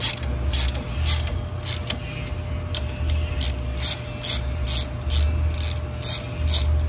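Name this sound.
ratchet wrench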